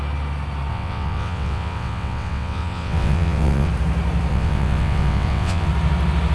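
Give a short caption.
John Deere tractor's diesel engine running steadily as it pulls front and rear mowers through grass, a constant low drone.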